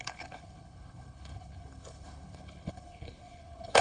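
Muddy plastic toys dropped into a plastic laundry basket: a knock with a short clatter at the start, then one louder knock near the end as another toy lands.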